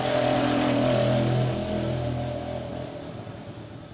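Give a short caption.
A motor vehicle driving past on the street.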